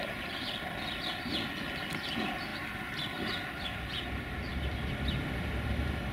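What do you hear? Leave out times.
Small birds chirping in many short, quick calls throughout, over a faint steady hum.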